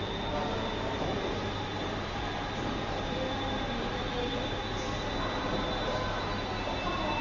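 Steady ambient rumble and hiss of a large indoor public space, with a couple of faint high steady tones and faint distant voices.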